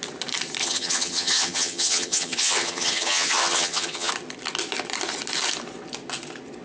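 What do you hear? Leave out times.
Foil wrapper of a Panini USA Baseball Champions hobby pack crinkling and tearing as it is ripped open by hand. A few light crackles come first.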